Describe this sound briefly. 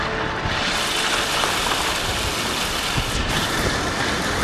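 Bike tyres rolling and splashing through shallow lake surf as waves wash up the shore.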